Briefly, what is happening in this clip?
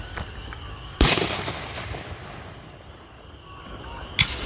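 Fireworks.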